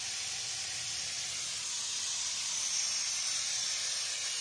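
Air-powered engine-cleaning vacuum machine running with a steady, loud hiss as it sucks through a thin metal tube. It is drawing cleaning fluid and carbon deposits out of the engine's cylinders through the spark plug holes.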